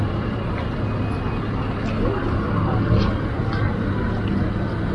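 Pickup truck engine running steadily at low speed as it slowly tows a loaded boat trailer.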